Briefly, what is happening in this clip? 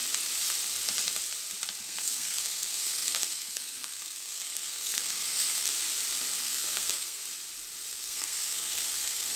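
Ponnaganti greens and dal sizzling in hot oil in a kadai as they are stirred with a silicone spatula. The sizzle swells and eases with each turn, and the spatula scrapes lightly now and then.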